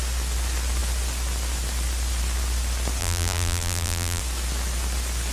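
Steady hiss with a constant low hum, the background noise of an old film soundtrack, with a faint tick about two and a half seconds in.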